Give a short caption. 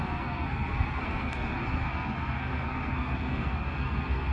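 Caterpillar 140H motor grader's diesel engine running steadily under load as it levels the ground, a continuous low rumble of heavy earthmoving machinery.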